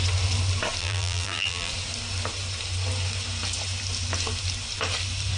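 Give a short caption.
Chopped onions and green chillies sizzling in hot oil in an aluminium kadai.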